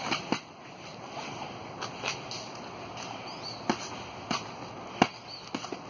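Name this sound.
practice spear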